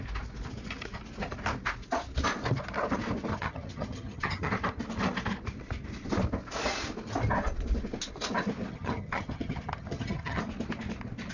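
Irregular small clicks, taps and knocks as the plastic housing of a Hilti TE 7-C rotary hammer is handled and worked on with a screwdriver.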